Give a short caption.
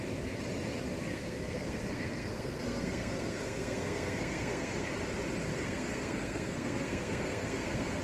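Airbus A380's Rolls-Royce Trent 900 turbofan engines running steadily at low power close by: a loud, even rush of jet noise.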